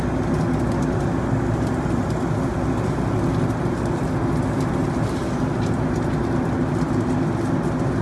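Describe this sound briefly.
Steady in-cabin drone of a Boeing 737-8 MAX in cruise, engine and airflow noise, with no break or change in pitch.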